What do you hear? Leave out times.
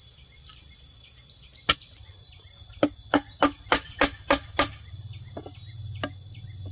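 Sharp knocks of bamboo being struck as a bamboo frame is fitted together: scattered taps.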